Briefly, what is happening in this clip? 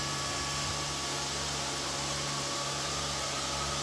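Neato D7 robot vacuum running, a steady whirring hiss of its suction fan and brush with a faint high whine.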